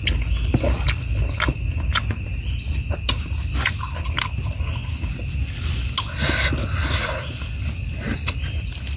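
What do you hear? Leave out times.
A person biting and chewing grilled pork tripe stuffed with minced meat, heard as many short, irregular mouth clicks and smacks.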